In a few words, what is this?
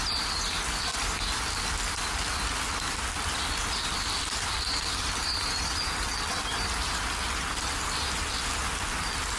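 rain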